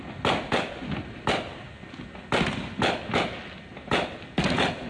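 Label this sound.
fireworks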